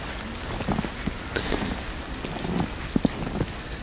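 Footsteps crunching in fresh snow: irregular soft crunches and thumps, a few every second, over a steady hiss.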